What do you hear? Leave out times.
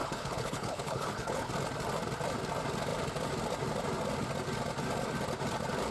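Curtiss-Wright radial aircraft engine cold starting.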